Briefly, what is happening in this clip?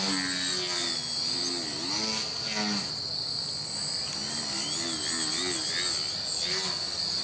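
Electric motor and propeller of a Crack Yak foam 3D aerobatic model airplane in flight, its pitch rising and falling constantly with the throttle through the manoeuvres. A steady high chirring of night insects runs underneath.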